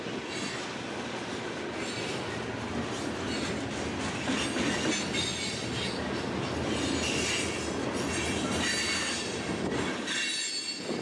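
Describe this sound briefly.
A freight train of covered hopper cars rolling past, a steady rumble of wheels on rail.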